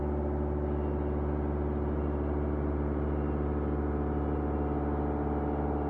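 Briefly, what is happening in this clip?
CNC milling cutter cutting a metal block.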